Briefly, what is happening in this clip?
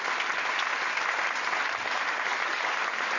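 Dense, steady applause from a theatre audience, with the chorus on stage clapping along.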